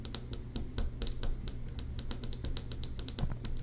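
Rapid light clicking of small keys or push-switches, roughly seven clicks a second, unevenly spaced, over a low hum.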